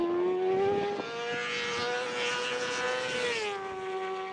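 Honda Fireblade CBR1000RR-R SP inline-four engine running hard with a steady, whining note. The note climbs slowly, then drops a step about three and a half seconds in and holds, with a rush of hiss rising over it just before the drop.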